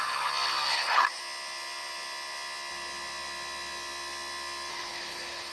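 A 775 DC motor spindle with a 2 mm drill bit cutting into chipboard, a rough, loud whine. About a second in the sound drops sharply as the bit comes out of the hole, and the motor spins on freely with a steady, thinner whine.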